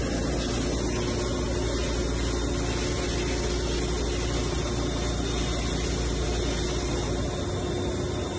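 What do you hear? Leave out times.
Steady hum of a powered-up Hitachi Seiki HG400III horizontal machining center.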